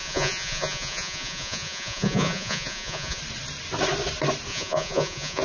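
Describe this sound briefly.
Diced onion and pork sizzling in butter in a nonstick pan, a steady hiss.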